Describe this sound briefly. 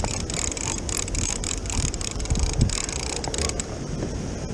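Fishing reel being cranked.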